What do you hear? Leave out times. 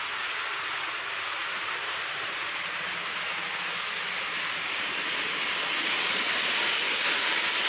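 N-gauge model trains running on the layout's track, making a steady whirring rush of wheels and motor.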